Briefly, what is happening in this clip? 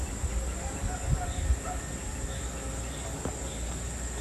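Evening outdoor ambience: a steady high-pitched insect drone, with faint scattered bird chirps and a low steady rumble underneath.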